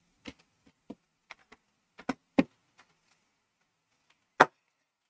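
About eight sharp clicks or taps at irregular intervals, with the loudest two about two and a half and four and a half seconds in, and near silence between them.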